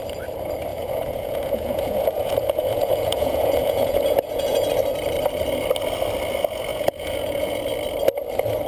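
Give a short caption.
Riding noise picked up by a handlebar-mounted camera on a cyclocross bike rolling over grass in a pack: a steady rushing of wind and tyres with scattered rattles and clicks from the bike, and voices shouting over it.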